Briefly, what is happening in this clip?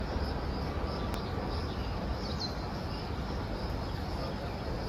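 Outdoor park ambience: a steady high insect buzz and a few brief bird chirps over a low steady rumble.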